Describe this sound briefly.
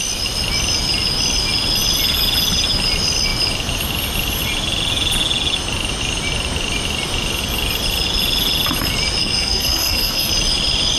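Night-time chorus of crickets and other singing insects.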